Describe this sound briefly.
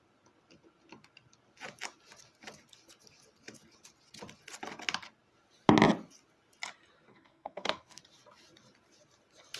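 Scattered clicks, knocks and scrapes of hand tools and small metal parts being handled at a motorcycle engine.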